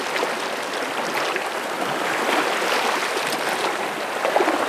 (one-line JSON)
{"title": "Valle del San Lorenzo, Italien - San Lorenzo al Mare - At the head of the groyne, at the same spot as the under water recording", "date": "2015-08-28 17:00:00", "description": "[Hi-MD-recorder Sony MZ-NH900, Beyerdynamic MCE 82]", "latitude": "43.85", "longitude": "7.96", "altitude": "3", "timezone": "Europe/Rome"}